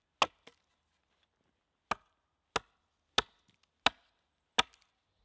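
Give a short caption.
Hatchet chopping a point onto a green wooden stake propped on a chopping block.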